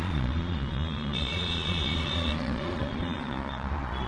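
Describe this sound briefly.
Road traffic on a wide city road: cars, motorcycles and scooters driving past one after another, with a steady engine and tyre rumble that swells as each vehicle passes.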